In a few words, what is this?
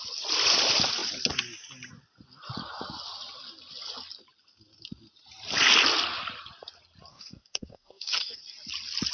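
water splashing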